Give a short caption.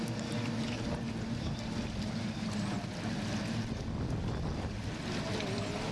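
Racing hydroplanes' two-stroke outboard engines running flat out in a heat, several engines at once making a steady, layered engine note.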